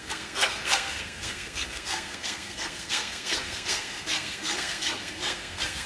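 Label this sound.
scraping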